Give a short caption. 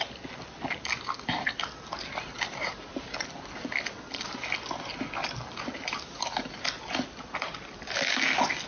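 Close-miked eating of spiced, browned pork belly.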